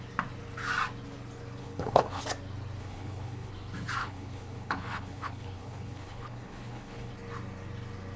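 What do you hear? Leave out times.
Wide taping knife scraping joint compound from a mud pan and spreading it over a drywall patch.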